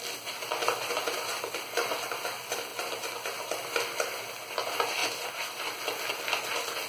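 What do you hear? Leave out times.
A boar-bristle shaving brush face-lathering shaving soap: the bristles swish and crackle wetly through thick lather on the skin.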